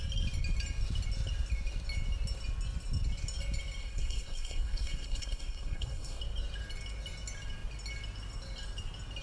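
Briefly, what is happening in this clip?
Wind buffeting the microphone in a low, uneven rumble, with a steady high-pitched tinkling ringing over it.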